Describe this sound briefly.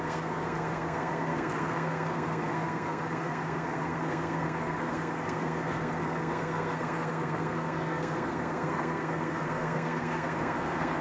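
Steady cabin noise of an Airbus A320-232 in flight, heard from a window seat beside the wing: an even rushing of air with a constant low hum and a couple of fixed higher tones from its IAE V2500 turbofan engines.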